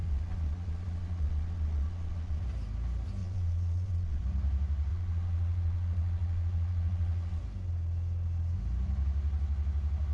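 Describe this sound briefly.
Volvo C304 (Tgb 13) truck's straight-six engine running steadily while its hydraulic crane folds the boom in; the engine note steps up and down repeatedly as the crane works.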